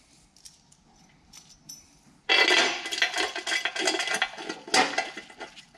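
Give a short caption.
Metal clinking and rattling of bolts and a hand wrench as a bell housing is fastened to an engine block: a few soft clicks.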